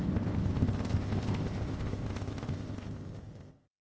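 Motorbike engines running, a steady low rumble that fades away over the last second and a half and stops just before the end.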